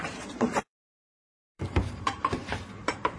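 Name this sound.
pouring liquid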